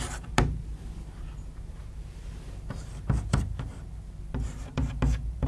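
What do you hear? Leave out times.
Chalk writing on a chalkboard: a string of quick taps and scrapes as letters and arrows are drawn.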